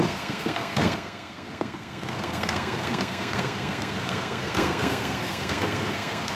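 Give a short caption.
Dennis refuse truck running steadily at the rear bin lift, with several sharp clanks and bangs as a wheelie bin is handled and emptied.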